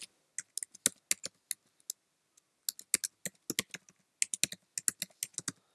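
Keystrokes on a computer keyboard: a web address being typed in two quick runs of clicks, with a short pause a little over one and a half seconds in.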